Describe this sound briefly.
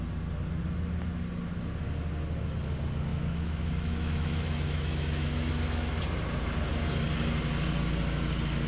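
Engine of a Walker riding lawn mower running steadily while mowing, with small shifts in pitch as it works.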